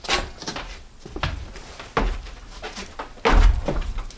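A large LP multi-use ceiling panel being handled and lifted overhead: a run of knocks and thuds, the loudest and deepest about three and a half seconds in.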